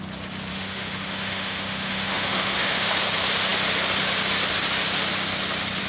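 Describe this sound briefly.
Ice-laden tree branches cracking and snapping.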